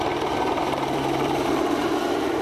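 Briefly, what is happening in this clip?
Radio-controlled scale model helicopter, built as an AS350 Écureuil, in flight: its engine and rotor run continuously.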